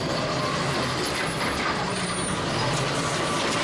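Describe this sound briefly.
1994 WhiteGMC WX-64 garbage truck's natural-gas engine running and revving up and down several times as the truck pulls up to a cart and its Amrep rail arm lifts the cart to dump it.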